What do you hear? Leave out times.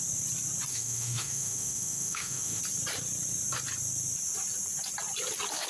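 A steady high-pitched drone of insects, with footsteps crunching on dry leaf litter.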